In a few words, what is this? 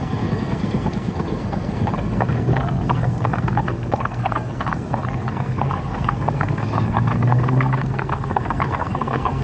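horse hooves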